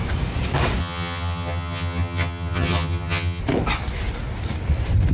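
Scattered sharp footfalls and landing impacts of a person running and jumping, the loudest about a second in, over a low rumble.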